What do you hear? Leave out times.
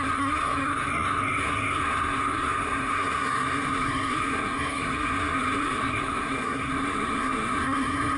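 2007 Arctic Cat Firecat F6 snowmobile's 600cc two-stroke twin running at a steady throttle while ploughing through deep powder.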